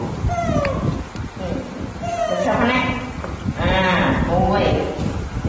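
Young macaques giving several short, high-pitched squeals that glide up and down, mixed with a woman talking.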